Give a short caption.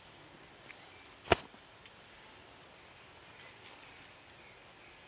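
Insects in forest undergrowth keep up a steady, high-pitched buzzing drone on two constant tones.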